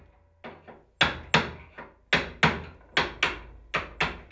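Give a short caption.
Hammer tapping the handle of a flat-blade screwdriver, driving its tip into the wood along the edge of an old window hinge to cut in the corner so it won't tear out.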